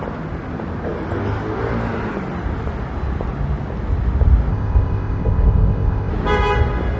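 Street traffic rumbling, with one short car-horn toot about six seconds in.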